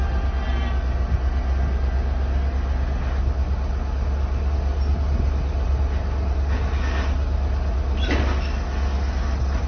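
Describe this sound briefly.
The 1980 Ford grain truck's engine idling steadily.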